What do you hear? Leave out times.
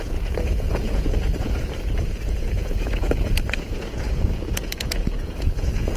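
Mountain bike rolling fast down a rough dirt and stone trail: a steady rumble of wind on the camera microphone and tyres on the ground.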